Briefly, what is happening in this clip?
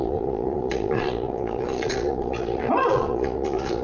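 Close mouth noises of a person eating chicken and raw vegetables: many short wet smacks and clicks from lips, chewing and finger-licking, over a steady background hum.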